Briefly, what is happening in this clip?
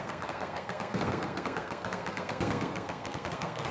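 Batteria, a chain of ground-level firecrackers going off in sequence: a dense, unbroken rattle of rapid bangs.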